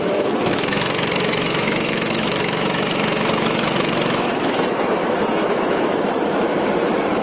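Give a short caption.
Go-kart engines running at racing speed: a loud, steady engine drone.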